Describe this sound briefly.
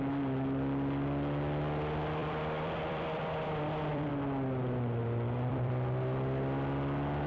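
Honda Cub's single-cylinder four-stroke engine under way, revs rising and falling as the bike is ridden through a run of bends.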